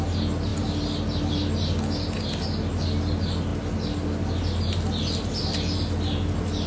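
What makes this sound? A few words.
paper folding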